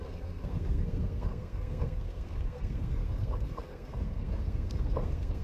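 Wind buffeting the microphone in a heavy, uneven low rumble over water rushing and splashing past a kayak driven by an electric trolling motor, with a faint steady hum underneath.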